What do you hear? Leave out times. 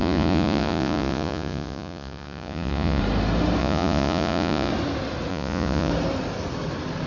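JCB backhoe loader's diesel engine running as it drives, its pitch rising and falling several times as it revs up and eases off.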